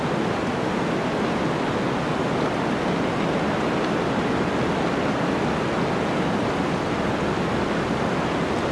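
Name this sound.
noise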